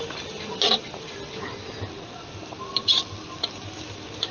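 Metal tongs clicking against a wok a few times, sharp clicks about a second in and again around three and four seconds in, over a faint sizzle from the pan.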